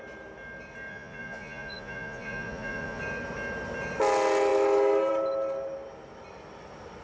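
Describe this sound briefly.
Passenger train's EMD F59-series diesel locomotive horn sounding five long chords, with pauses between them, as the train crosses a steel bridge.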